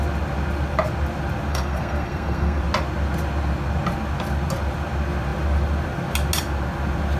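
Wooden spatula stirring in a nonstick frying pan, giving scattered sharp clicks and ticks, with a louder pair of clicks near the end, over a steady low hum.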